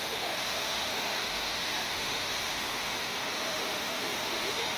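Oxy-fuel cutting torches on a multi-strip CNC flame-cutting machine, hissing steadily as they burn through steel.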